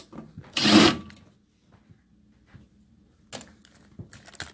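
A Bosch cordless driver runs in one short burst about a second in, turning a screw in a sheet-metal panel cover. Scattered clicks and knocks of the tool and panel being handled follow near the end.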